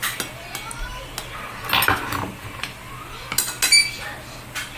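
A spoon clinking and scraping against a plate while filling is spooned into halved bell peppers, with sharper knocks about two seconds in and again near four seconds, the second with a short ring.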